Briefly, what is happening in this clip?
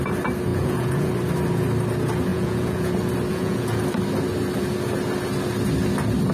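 Hand-lever arbor press pressing fretwire into a guitar fretboard: a handful of sharp, scattered clicks and taps as the press is worked, over a steady low hum.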